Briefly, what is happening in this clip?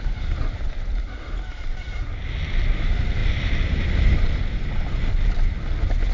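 Wind buffeting a helmet-mounted camera's microphone over the rumble and rattle of a mountain bike descending a dirt trail at speed, surging and easing with the rider's speed.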